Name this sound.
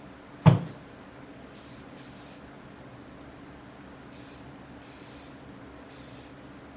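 spray paint can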